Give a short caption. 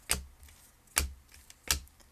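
Trading cards clicking as they are sorted through by hand: about six sharp clicks, irregularly spaced.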